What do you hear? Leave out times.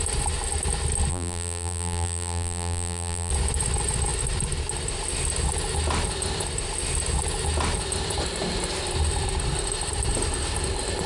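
Water heating in the glass lower bulb of a syphon coffee maker over an alcohol lamp, with a fine rattling crackle of small bubbles.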